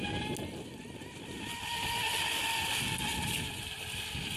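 RC boat's 2200kv 1515 brushless electric motor on 4S running flat out: a steady high whine that rises slightly in pitch, with the hiss of the hull and spray skimming the water swelling about halfway through, over a low rumble.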